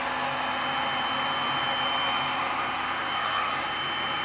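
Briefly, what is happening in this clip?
Electric heat gun running steadily, its fan blowing with a thin high whine, as it is passed over wet epoxy resin to heat the pour.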